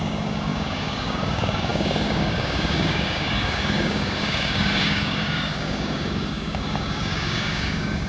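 Turbofan jet engines of a US Air Force C-17 Globemaster III transport moving on the ground, a loud steady jet rush with whining tones that drift slowly in pitch, a little louder about halfway through.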